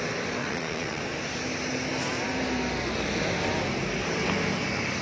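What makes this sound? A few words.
vehicle engine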